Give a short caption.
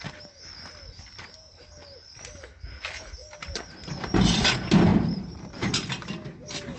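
A bird calling over and over.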